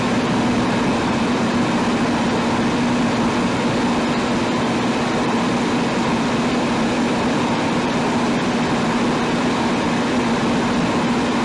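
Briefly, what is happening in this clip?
Loud, steady hiss with a constant hum and a fainter higher steady tone, and no speech: recording noise from an old, poor-quality sermon recording.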